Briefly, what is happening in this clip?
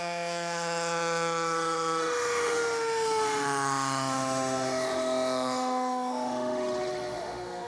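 Engine of a Giant Stik radio-controlled model airplane running in flight, its pitch rising and falling slowly several times as it changes speed and passes by.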